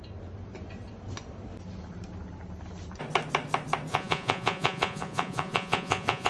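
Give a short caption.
A stockpot at a rolling boil on a gas range, a steady hiss and hum with a few clinks of a metal skimmer.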